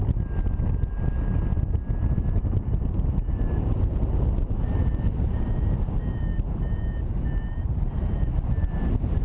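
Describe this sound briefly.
Wind buffeting the microphone of a paraglider in flight, the loudest sound, with a paragliding variometer sounding over it.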